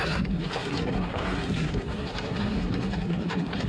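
Wind buffeting the microphone aboard a fishing boat at sea, over a steady low hum and a few scattered knocks.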